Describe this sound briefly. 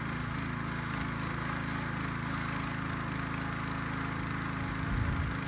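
Ruris DAC 7000 ACC2 motor hoe's engine running steadily under load while its rotary tines churn through dry garden soil.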